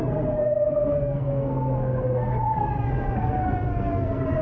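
Early Hitachi GTO-VVVF inverter of a Tokyu 9000 series electric train, whining from under the floor. Its pitch glides downward, jumps back up about two and a half seconds in, then glides down again, the stepped falling pattern of the inverter as the train slows. A steady low rumble of the running train sits beneath it.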